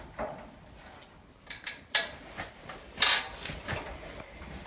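Light metallic clicks and clinks, about half a dozen, with two louder ones around two and three seconds in, as steel steering parts are handled while the steering column's universal joint is fitted and its clamp bolt set in place.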